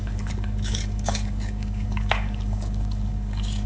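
A golden retriever puppy chewing pieces of apple, with irregular crisp crunches.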